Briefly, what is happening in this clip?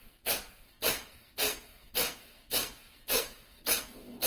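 Kapalabhati fire breathing.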